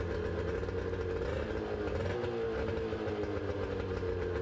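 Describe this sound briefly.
Mercury 25 hp two-stroke outboard running warm on flush muffs, shifted into gear so the propeller spins and splashes water.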